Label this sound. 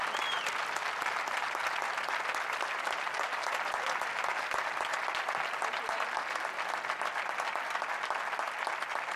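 applause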